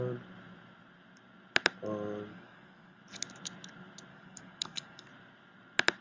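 Computer mouse button clicks: a sharp double click about one and a half seconds in and another about five and a half seconds in, with lighter clicks between them, as on-screen toggle switches are switched and windows changed. Short low hums come in between the clicks.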